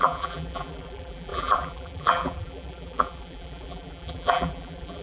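Chef's knife chopping an onion on a wooden cutting board: five separate, sharp knocks of the blade on the board at uneven spacing.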